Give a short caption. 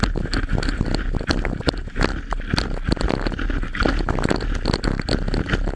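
Steady, loud wind buffeting on the microphone mixed with rushing, splashing water, from being towed at speed over the water behind a motorboat.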